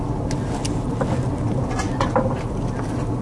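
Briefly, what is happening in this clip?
Dry papery garlic skins crackling and rustling as cloves are peeled by hand, with a few sharper clicks from a small knife trimming a clove.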